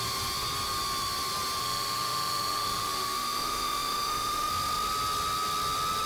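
FPV quadcopter's brushless motors and propellers whining at a steady pitch over a loud rush of air. Near the end the throttle is cut: the whine drops sharply and then climbs back up as the quad tips into a dive.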